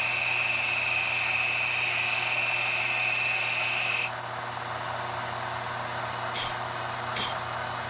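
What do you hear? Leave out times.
Benchtop metal lathe running steadily with a low hum as a cutter trims a layered leather pool cue tip.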